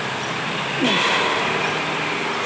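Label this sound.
human breathing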